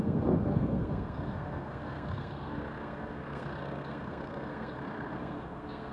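Steady rumble of distant city traffic, a little louder in the first second.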